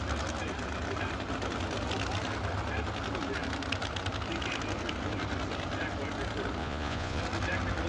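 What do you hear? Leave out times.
Nitro-burning supercharged Funny Car V8s idling with a steady low rumble as the cars back up after their burnouts, with crowd voices over it.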